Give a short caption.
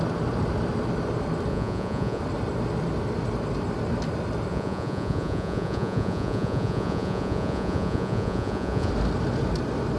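Steady road noise inside a moving car's cabin: low tyre rumble and engine hum at a constant cruising speed.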